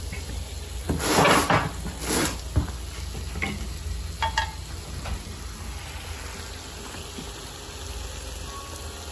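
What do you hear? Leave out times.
A thick masala paste of spices, onion and garlic sizzling as it fries in a large metal pot, stirred and scraped by hand.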